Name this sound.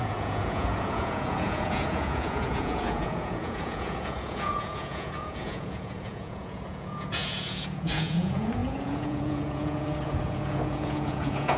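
garbage truck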